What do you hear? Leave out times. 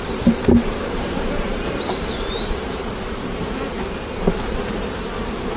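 Honeybees buzzing in a steady hum around an opened hive, the colony stirred up while a nuc is installed.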